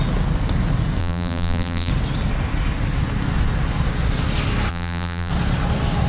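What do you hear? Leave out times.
Outdoor background noise: a steady low rumble with faint high chirps now and then, slowly growing quieter.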